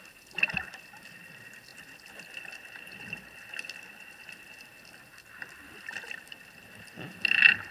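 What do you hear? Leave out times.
Underwater ambience as heard below the surface: muffled water noise over a steady high hum, broken by a few short, louder bursts of water movement.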